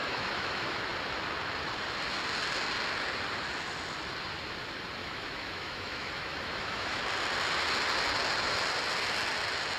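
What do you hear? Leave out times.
RS-25 liquid-hydrogen/liquid-oxygen rocket engine firing steadily in a hot-fire test: a loud, continuous rushing noise with no distinct tones.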